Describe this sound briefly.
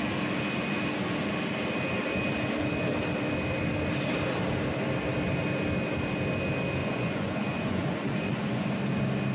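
Steady machinery noise of a running rubber extrusion and vulcanization line, its fans, motors and conveyors making a constant whooshing hum.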